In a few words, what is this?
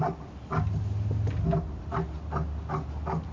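scissors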